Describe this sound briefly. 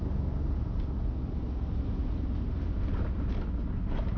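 Motor scooter engine running under way.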